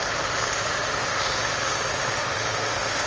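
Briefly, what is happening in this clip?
An engine running steadily at a constant speed.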